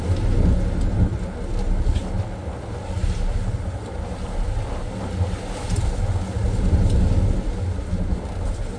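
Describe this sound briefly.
Steady low rumble with a constant hum from a ship's running machinery, its level wavering unevenly throughout, with a couple of faint clicks.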